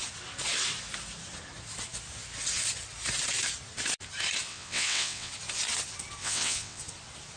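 Machete blade chopping and scraping through grass and soil in quick, irregular strikes, about two a second. A short warbling whistle comes in near the end.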